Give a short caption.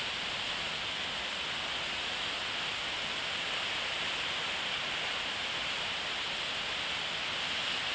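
A muddy river in flood rushing in heavy, churning rapids: a steady, loud wash of water noise.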